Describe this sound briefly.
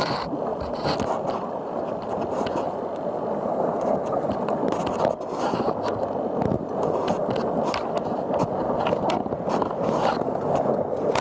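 Muffled, continuous rubbing and scraping of fabric over a camera microphone.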